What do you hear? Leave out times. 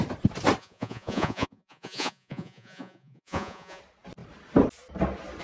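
A cordless drill running in short bursts as it bores into cabinet panels, mixed with knocks and clunks of cabinet parts and metal jig hardware being fitted.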